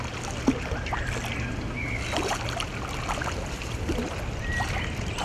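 A hooked trout splashing and thrashing at the surface of the water close to the bank while being played towards the net: light, irregular splashes and sloshes.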